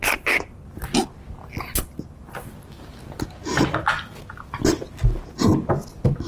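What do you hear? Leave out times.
Two women laughing almost silently.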